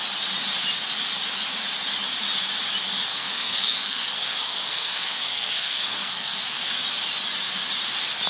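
A large flock of birds perched in a bare tree, all chirping at once in a dense, steady chatter that is high-pitched and loud.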